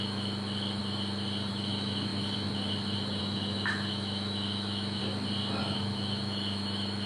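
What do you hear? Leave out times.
A cricket chirping in a rapid, even pulse that never stops, over a steady low hum.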